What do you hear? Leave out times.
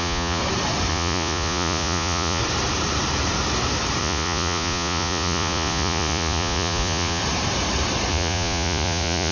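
Shifen Waterfall, a wide curtain of water falling over a rock ledge into a pool, rushing steadily as one loud, unbroken wash of noise with a deep rumble underneath.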